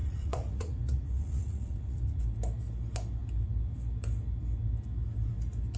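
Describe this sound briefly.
Shaving brush working shaving-cream lather over a day-and-a-half stubble: faint, irregular soft clicks and crackles over a low steady hum.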